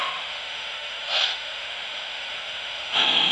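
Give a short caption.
Lionel Disney Berkshire's RailSounds system playing a standing steam locomotive: a steady hiss of steam.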